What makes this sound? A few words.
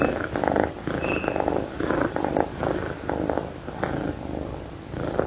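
cat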